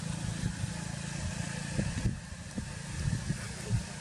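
Steady low rumble of motor traffic on a road, with a few soft knocks in the second half.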